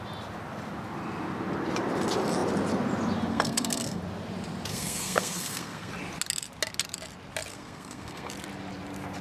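Aerosol can of Corrosion Block anti-corrosion spray giving a short hissing burst about four and a half seconds in, with sharp clicks and taps of the cans being handled around it.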